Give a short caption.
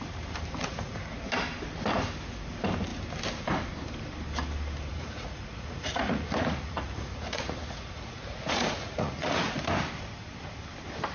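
Irregular wooden knocks and clunks as the table's frame is shifted and settled on its tabletop, the holes being worked down onto the bolts.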